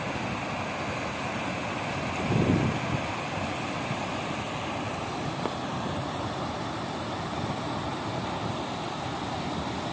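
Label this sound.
weir water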